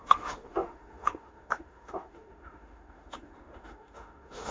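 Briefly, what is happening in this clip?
Close-miked wet chewing and lip-smacking of a man eating rice and pork curry, many quick irregular clicks and smacks.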